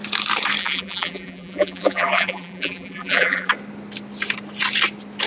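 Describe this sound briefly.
Trading cards being handled and slid over a table mat: faint, scattered rustles and scrapes.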